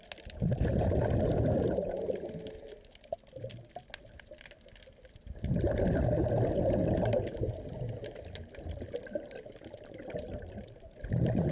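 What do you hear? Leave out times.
Scuba diver breathing underwater through a regulator.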